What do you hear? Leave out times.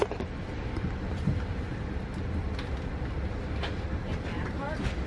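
Passenger train car interior: a steady low rumble from the train, with scattered small clicks and rattles.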